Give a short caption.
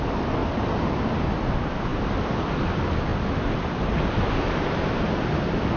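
Heavy surf breaking over a rocky shoreline, a steady rush of whitewater with wind buffeting the microphone.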